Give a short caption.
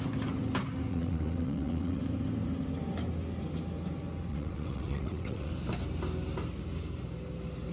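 Diesel road-construction machinery running steadily: a Cat skid steer sweeping broken asphalt with its rotary brush attachment, with a tracked road milling machine working close by. A continuous low engine hum, with a few sharp knocks and scrapes.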